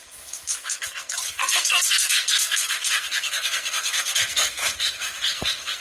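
Rapid, rhythmic panting close to the microphone, several quick breaths a second.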